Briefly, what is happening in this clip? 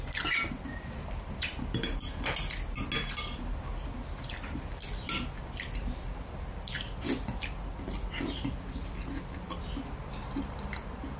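Metal spoon and fork clinking and scraping lightly, now and then, against a ceramic plate and a glass bowl of soup during eating.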